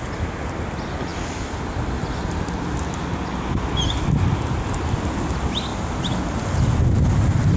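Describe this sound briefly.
Road traffic: a motor vehicle passing.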